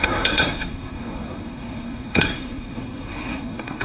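Small metal bolts and washers clinking as they are handled and set on a steel roof bracket, a few separate light clicks. Near the end a ratchet wrench starts clicking as a bracket bolt is tightened.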